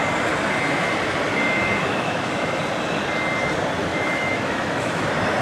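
Reversing alarm beeping, a single tone repeated about once a second, from a radio-controlled scale construction model, stopping about four seconds in. Under it runs a steady din of background noise.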